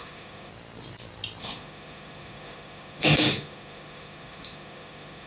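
Wooden spoon clicking and scraping against a metal cooking pot (sufuria) while stirring rice and chicken in broth: a few soft clicks, then one louder knock about three seconds in.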